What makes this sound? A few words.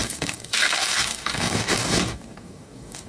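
bag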